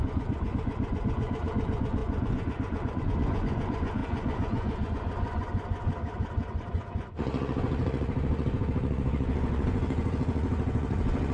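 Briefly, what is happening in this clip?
Small fishing boat's engine running steadily under way, with an even, rapid firing pulse.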